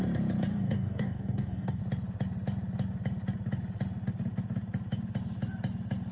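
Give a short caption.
Yamaha RX100's 98 cc two-stroke single-cylinder engine idling with a fast, even exhaust beat from the chrome silencer.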